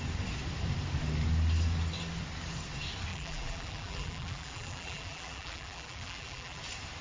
Soundscapes > Nature
Thunder & rain
Recording of a natural thunderstorm featuring distant rumbles of thunder, occasional lightning cracks, and steady rainfall. Self recorded with DJI osmo pocket 2 camera.
rainstorm, thunderstorm, lightning, weather, storm, thunder, rain, field-recording